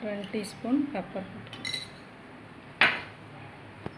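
Glass kitchen bowls clinking: a light clink about two seconds in, then a sharper knock about three seconds in with a short ring.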